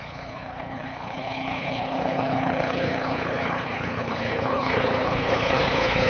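Airbus H135 helicopter flying past low: the even beat of the main rotor with a steady whine over it, getting louder as it comes closer.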